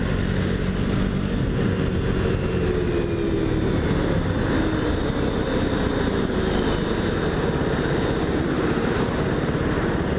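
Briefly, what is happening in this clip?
Motorcycle engine running while riding along the freeway shoulder, its pitch rising and falling several times as the throttle and speed change, over a steady rush of wind and road noise.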